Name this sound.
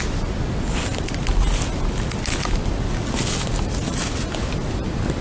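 handling noise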